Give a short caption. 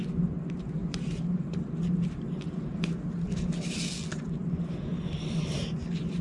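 Diamond-painting drill pen picking up and pressing small resin drills onto the sticky canvas: scattered light clicks.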